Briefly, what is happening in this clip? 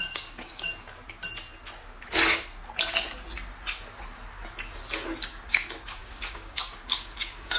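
Two people eating noodles with chopsticks: slurping and sucking up food, with short clicks of chopsticks and bowls.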